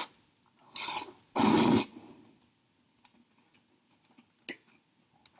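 A person slurping instant noodles off a fork: a few short slurps, the loudest about one and a half seconds in, followed by faint small clicks.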